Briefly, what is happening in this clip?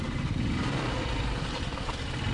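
Motorcycle engine running and being throttled on and off, its pitch rising and falling several times.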